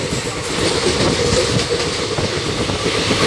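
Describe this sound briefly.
Passenger train running at speed, heard from an open coach door: the steady noise of the wheels on the rails and the moving coach.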